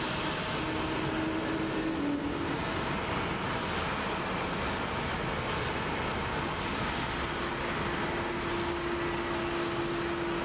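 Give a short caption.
Jet engines of a Boeing 737-800 running as the airliner rolls along the runway: a steady, loud rushing noise with a steady droning tone through most of it.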